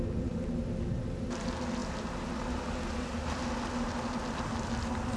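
Steady rumble and tyre hiss of a car driving on a wet road, under a low, steady hum. The hiss grows brighter about a second in.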